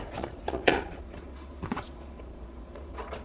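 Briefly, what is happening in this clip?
Gold metal binder rings of a ring agenda being opened and a card-stock dashboard page handled and fitted onto them: small clicks and paper handling.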